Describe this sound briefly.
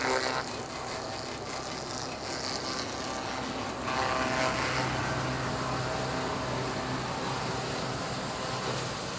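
Wood crusher running steadily as it grinds veneer scraps into sawdust: a continuous loud machine noise with a steady low hum.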